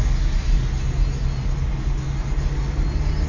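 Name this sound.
car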